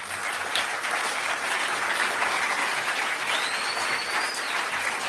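Audience applauding, starting suddenly and running on steadily, with a brief high whistle about three and a half seconds in.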